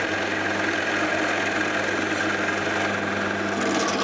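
Drill press running a Famag Bormax Forstner bit as it bores into softwood: a steady motor hum under the continuous rasp of the bit cutting. The brand-new, sharp bit is clearing its chips well.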